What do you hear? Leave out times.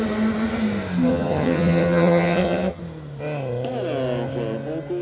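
Competition cars accelerating hard up a hill-climb road one after another, the engine note climbing and dropping back with each gear change.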